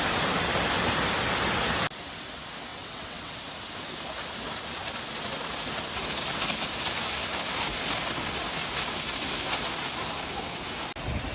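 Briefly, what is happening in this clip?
Waterfall pouring into its plunge pool: a steady, even rush of falling water.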